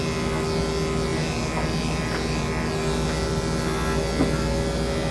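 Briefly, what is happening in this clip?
Corded electric dog-grooming clippers running steadily, clipping a long-haired dachshund's coat on the legs and paws.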